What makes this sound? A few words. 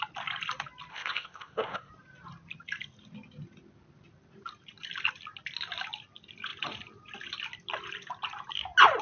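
water splashing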